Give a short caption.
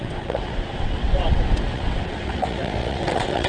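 Skateboard wheels rolling over concrete in several passes, with sharp clacks of boards hitting the ground scattered through.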